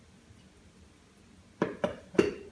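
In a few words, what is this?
pocket watch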